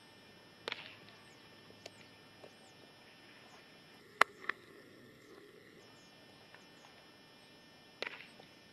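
Baseball infield practice: a few sharp cracks of bat on ball and ball smacking into a leather glove, about half a second in, midway and near the end, the one midway the loudest. Birds chirp faintly.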